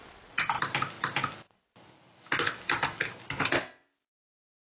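Computer keyboard typing: two short runs of quick keystrokes, about a second apart.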